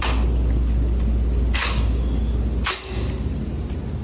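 Four sharp clicks, spaced about a second apart, from the 12-gauge AR-10 pistol being handled, over a steady low hum that drops away suddenly about three seconds in.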